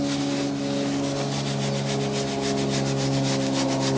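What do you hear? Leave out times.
Damp microfiber cloth rubbing over a leather car seat in quick, even circular strokes, buffing cleaner into the leather, over steady low tones.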